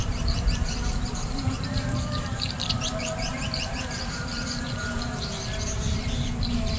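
Small birds chirping in quick runs of short, high calls, over a low steady rumble.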